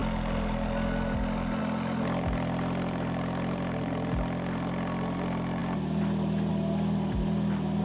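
Ferrari F430 Spyder's 4.3-litre V8 idling steadily through a valveless aftermarket exhaust, its catalytic converters replaced by resonated test pipes. The idle note shifts slightly about six seconds in.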